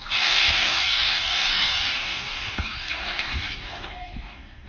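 Water poured from a steel tumbler into a stainless steel pot of sugar, splashing onto the sugar to start a sugar syrup. The pour starts a moment in, runs strongly for about two seconds, then tapers off.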